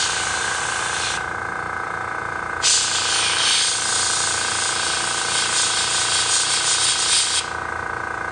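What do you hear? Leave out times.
Airbrush spraying paint in long hissing passes, with two short pauses.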